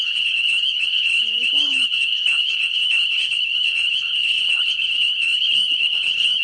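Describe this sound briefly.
A dense chorus of frogs calling, merging into one steady high-pitched ring without a break.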